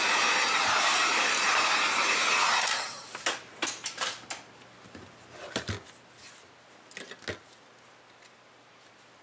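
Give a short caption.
Hand-held heat gun blowing hot air steadily over a laptop's display lid to soften the adhesive holding the screen panel.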